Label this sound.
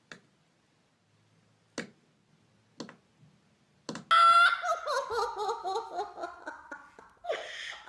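laughter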